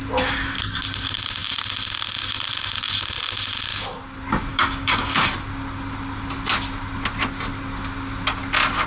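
MIG welding arc crackling for about three and a half seconds, a short weld on steel, starting and stopping abruptly. Afterwards come scattered clanks and taps of steel parts being handled, over a steady low hum.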